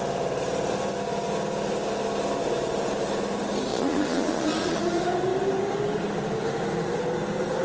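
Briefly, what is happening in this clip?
Keihan electric train standing at the platform, its underfloor equipment giving a steady multi-tone hum.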